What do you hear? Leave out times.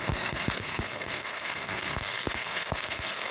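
Stick-welding arc from a Multipro EG 200A SC inverter welder burning a 4 mm electrode at its maximum 200 amps. A few sharp clicks come as the arc is struck.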